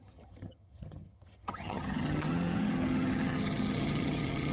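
Predator 1400 inverter generator's small four-stroke engine being pull-started on choke: it catches under two seconds in, revs up quickly and settles into steady running, with a sharp click just after it catches.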